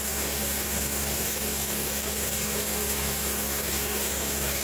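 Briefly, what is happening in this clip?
Large vertical band sawmill running steadily, with a low hum and a regular pulsing throb.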